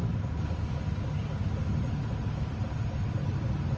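Steady sound of car traffic on a busy city street, mostly low engine noise.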